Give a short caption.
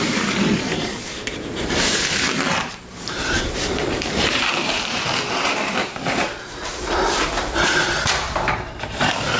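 Scraping and rubbing of a large half-inch MDF sheet as it is shifted and pressed into place against a textured wall, with occasional knocks.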